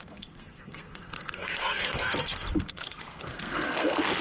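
Light clicks and knocks of fishing tackle on a kayak while a hooked redfish is played, then a splash that builds near the end as the fish thrashes at the surface.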